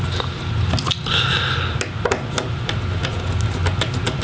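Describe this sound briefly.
Scattered small clicks and light metallic rattles of a screwdriver, screws and small metal laptop parts being handled, over a steady low hum.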